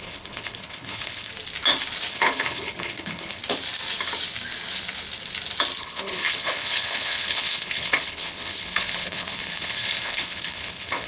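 Sabudana vada balls sizzling softly in a little ghee in a non-stick appe pan, while a metal spoon turns them over with scattered clicks and scrapes against the pan; the sharpest click comes about one and a half seconds in.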